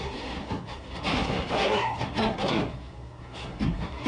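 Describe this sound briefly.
A sheet of cement board scraping and bumping against the wooden wall studs as it is shifted into place by hand: irregular rough scrapes and a few sharp knocks.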